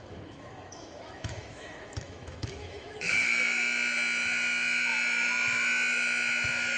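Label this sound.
buzzer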